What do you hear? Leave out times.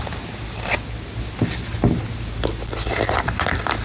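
Glitter slime being peeled and scraped by hand out of a plastic tray, with irregular sticky crackles, clicks and short tearing sounds, over a steady low hum.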